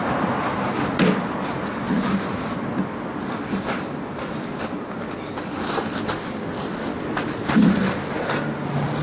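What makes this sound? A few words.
swingball racket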